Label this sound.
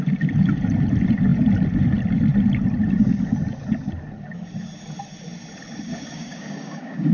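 scuba regulator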